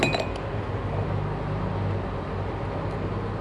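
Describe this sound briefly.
An engine running steadily at low revs, with a few light metallic clinks over it.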